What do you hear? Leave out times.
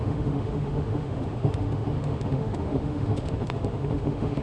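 Wood fire crackling in a rocket stove's firebox.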